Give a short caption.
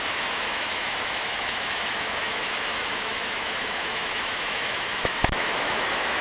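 Heavy rain pouring down steadily, a dense even rush.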